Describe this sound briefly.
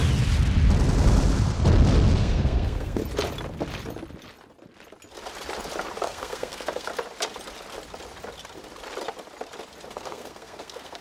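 Battle sounds of explosions and gunfire.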